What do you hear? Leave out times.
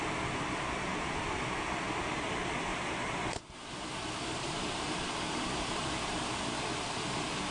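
Electric fan running steadily: an even rushing noise with a faint low hum.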